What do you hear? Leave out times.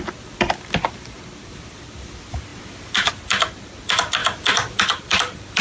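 Keys being pressed by hand on a series of computer keyboards, in quick runs of taps. The soft membrane keys of a Microsoft Natural Ergonomic Keyboard 4000 come first.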